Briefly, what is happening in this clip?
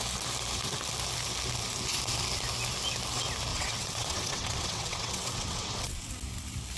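Pork sizzling as it cooks, a steady hiss scattered with small pops and crackles.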